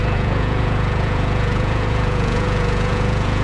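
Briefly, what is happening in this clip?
Firewood processor's engine running steadily while the machine works a log on its infeed deck.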